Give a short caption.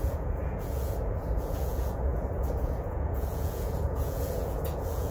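Push brooms sweeping a concrete slab.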